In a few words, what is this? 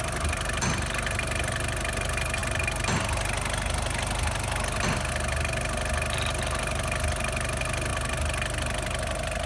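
diesel engine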